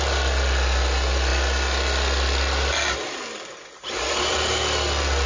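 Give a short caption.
Electric carving knife running, its serrated twin blades sawing through a roast pork joint with a steady motor buzz.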